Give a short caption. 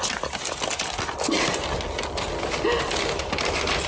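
Cockatiels crinkling and rustling paper sheets, running their beaks over the paper in scratchy clicks.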